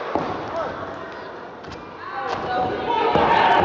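Heavy thuds of bodies hitting a wrestling ring's mat, a few times, over a small crowd shouting and cheering. The crowd dips midway and swells again near the end.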